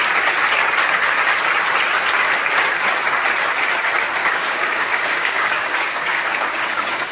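An audience applauding with many hands clapping steadily, easing off a little near the end.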